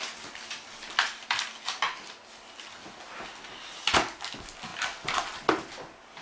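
Dogs tearing wrapping paper off a present and crinkling the plastic packaging of a chew treat: irregular rips and rustles, the loudest about four seconds in.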